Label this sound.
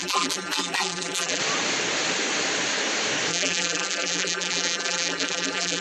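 stream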